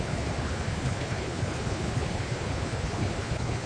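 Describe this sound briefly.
Steady, even rushing hiss of water in the open air, from rain or a nearby stream, with no changes in level.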